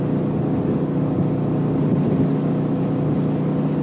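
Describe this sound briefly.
Passenger ferry's engines running under way with a steady low drone.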